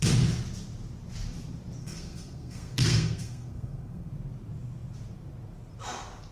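Two loud thuds about three seconds apart, each dying away quickly, and a fainter knock near the end.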